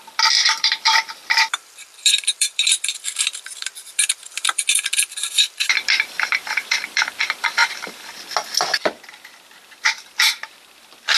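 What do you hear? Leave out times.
Small metal parts and springs clicking and clinking on a workbench, some clinks ringing briefly.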